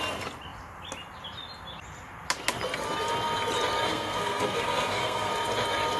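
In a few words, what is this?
toy washing machine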